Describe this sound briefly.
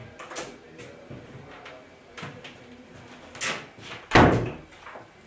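Interior door being handled and shut: a few clicks and knocks from the lever handle and latch.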